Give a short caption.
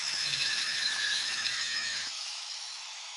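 Angle grinder with an abrasive cut-off disc cutting into the steel of a seized drill chuck. The motor note shifts as it goes under load in several passes.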